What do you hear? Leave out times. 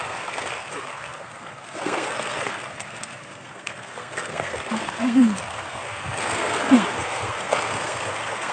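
Small feet splashing and slapping about in shallow water, in irregular bursts.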